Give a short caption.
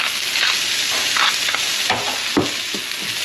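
Peas and diced carrots sizzling in a hot skillet.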